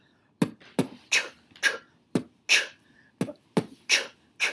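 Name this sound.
beatboxing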